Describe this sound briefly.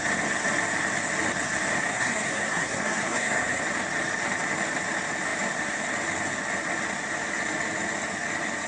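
Homemade pressurized gasoline torch, built to fire a model boat's steam boiler, burning at full output: a steady rushing flame noise with a high whistle running through it.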